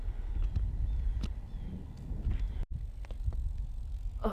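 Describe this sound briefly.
Wind rumbling on the action camera's microphone and tyres rolling on asphalt as a BMX-style bike is ridden.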